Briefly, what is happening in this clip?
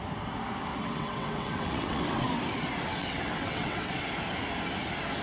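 Virgin Class 390 Pendolino electric trains passing through the station at speed: a loud, continuous rush of wheel and air noise with a steady tone, across two separate shots.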